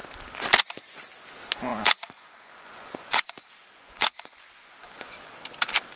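Heckler & Koch MP5K 9mm submachine gun firing single suppressed shots through a Gemtech Multimount suppressor, with subsonic ammunition. Each shot is a short, sharp report, spaced one to one and a half seconds apart, with two in quick succession near the end.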